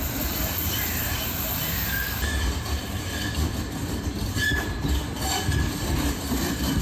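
Tram running on its rails: a steady low rumble with brief high wheel squeals, and a few clicks over the track about four and a half to five and a half seconds in.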